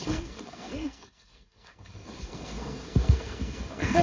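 Large cardboard carton being handled and rummaged, with scraping and rustling, and a low double thump about three seconds in; a brief bit of voice at the very start.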